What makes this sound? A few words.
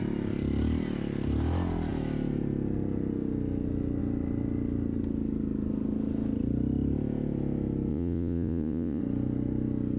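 ATV engine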